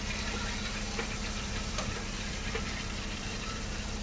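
Fire truck engine running steadily: a constant low hum with a fixed tone and a fast low pulsing, with scattered faint clicks over it.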